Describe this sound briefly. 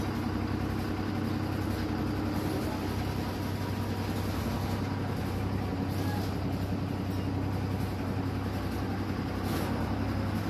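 Truck's diesel engine idling steadily close by.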